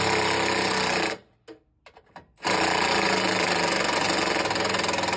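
Cordless impact driver hammering as it drives a screw into a metal electrical meter-base enclosure. It runs in two spells, stopping for about a second after the first, and cuts off abruptly at the end.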